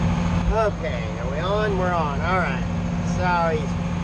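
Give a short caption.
Diesel engine of a tracked log loader running steadily, its note shifting a little.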